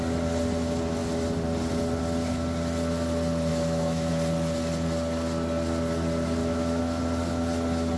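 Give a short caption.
Outboard motor of a small aluminium boat running steadily at cruising speed, its pitch holding constant throughout, with water rushing and splashing along the hull.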